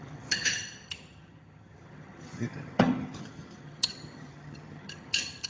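A metal spoon clinks against a glass jar and a plate as thick tomato sauce is scooped out and spread. There are a few sharp, ringing clinks, the loudest about half a second in and near the end.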